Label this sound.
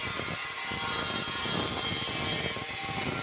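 power tool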